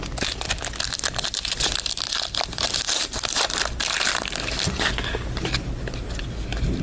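Foil trading-card pack wrapper being torn open and crinkled by hand: a dense run of crackles, thickest in the first half and thinning toward the end.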